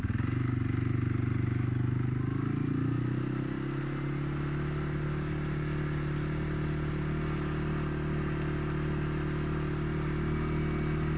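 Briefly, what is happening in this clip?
Tractor engine running steadily while driving along, pulling a trailer loaded with silage.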